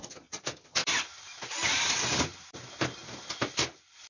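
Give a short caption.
Electric arc welding on a steel frame.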